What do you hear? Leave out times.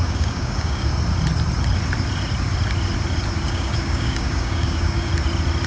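Insects calling.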